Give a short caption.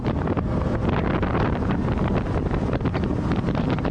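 Heavy wind buffeting the microphone on a moving boat: a steady, dense rumble with constant crackling gusts that covers any other sound.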